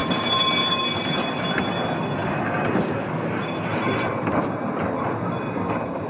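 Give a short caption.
Miniature ride-on train running along its track, a steady noise of the wheels rolling on the rails.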